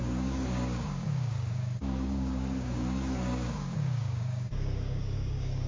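Side-by-side UTV engine revving hard while it ploughs through a deep mud hole, the pitch held high and wavering, then falling away as the throttle comes off. The same rev-and-drop comes again after a cut about two seconds in. Near the end it changes to a steadier, lower engine note.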